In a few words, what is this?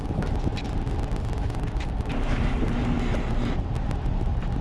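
sandpaper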